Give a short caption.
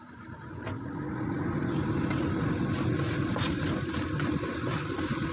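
Coconut milk boiling in a wok, bubbles popping in a quick irregular crackle, with the odd scrape of a wooden spatula.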